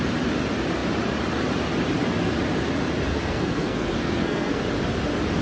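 Industrial steam boiler plant running: a steady, even machinery noise that holds unchanged throughout.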